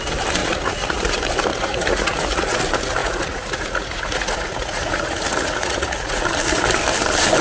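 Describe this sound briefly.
Electric power wheelchair's drive motors running with a steady whine while the chair rolls over grass and a gravel track, with scattered small knocks from the rough ground.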